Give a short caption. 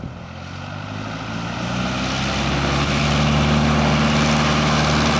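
Continental A-65 air-cooled flat-four engine and propeller of a light homebuilt airplane. The engine runs at low power.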